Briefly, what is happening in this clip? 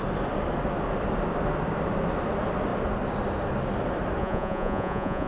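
Steady, unbroken rumbling noise with no distinct events.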